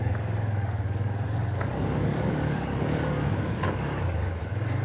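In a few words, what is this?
motorcycle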